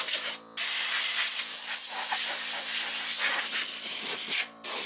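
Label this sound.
air hose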